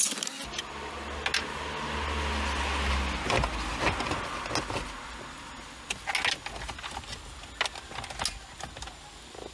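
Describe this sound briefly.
Clicks, taps and rattles of car interior plastic trim and wiring being handled by hand, with several sharp snaps.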